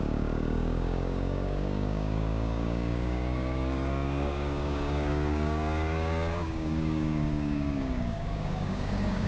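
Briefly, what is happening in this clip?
KTM Duke 125's single-cylinder four-stroke engine, with an aftermarket Mivv GP Pro exhaust, pulling up through the revs as the bike accelerates.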